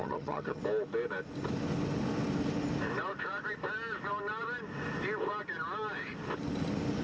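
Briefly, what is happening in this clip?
Steady engine and road noise inside a vehicle's cab at highway speed, with people talking over it.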